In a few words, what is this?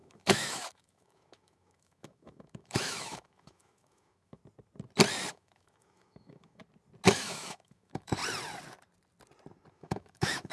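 cordless drill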